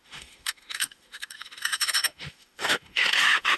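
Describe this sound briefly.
Aluminium DRO scale bracket and cover being handled against a milling machine's saddle: scattered light metal clicks and scrapes.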